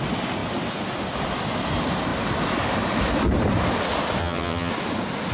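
Big sea waves breaking and washing up on a beach in a steady rush of surf, with wind buffeting the microphone. A louder low thump comes about three seconds in.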